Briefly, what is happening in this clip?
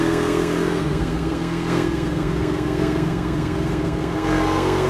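Chevrolet Nova race car's engine running hard under racing conditions, heard from inside the cockpit. Its note holds.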